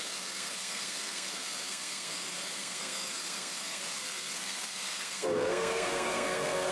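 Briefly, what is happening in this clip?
A JNR Class C11 tank steam locomotive hisses steam steadily.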